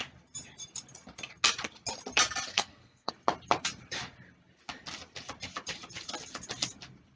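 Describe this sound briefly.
A deck of oracle cards being shuffled by hand.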